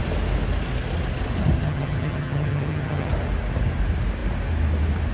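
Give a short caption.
Steady street traffic noise from cars on the road beside the pavement, with a constant low rumble.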